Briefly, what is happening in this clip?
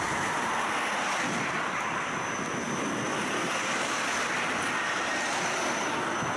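Tram running steadily, heard from inside the car: an even rumble and hiss of the ride.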